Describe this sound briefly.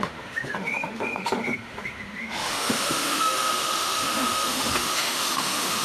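Wooden mallet knocking on a chisel and the wooden door frame.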